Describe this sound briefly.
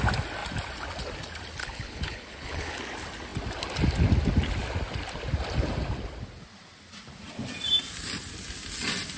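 Burger patties sizzling on a gas grill.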